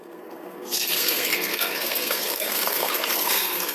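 Bite-sized chicken pieces going into hot vegetable oil in a Dutch oven and sizzling. The sizzle starts suddenly about a second in and then holds steady.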